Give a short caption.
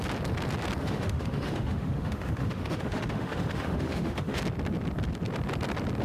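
Wind rushing over a motorcycle-mounted microphone, mixed with the bike's engine and tyre noise while cruising steadily along a road.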